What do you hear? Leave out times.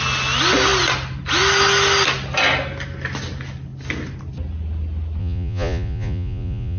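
Cordless drill boring into a stuck threaded oil galley plug in a cast-iron small-block Chevy 327 block.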